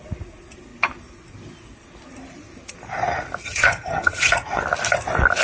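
Stone roller crushing green chillies on a flat stone grinding slab (sil-batan): a single knock about a second in, then from about three seconds a run of rhythmic grinding strokes with sharp clicks, together with a repeated high whining sound.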